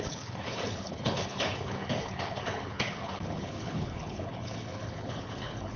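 Petrol poured from a plastic bucket into a plastic container, splashing and trickling unevenly.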